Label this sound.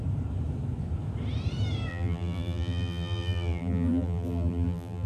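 cat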